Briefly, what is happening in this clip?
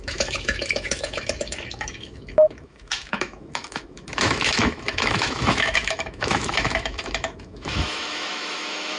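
Frozen blueberries clattering and rattling into a plastic blender jar, with the plastic bag rustling.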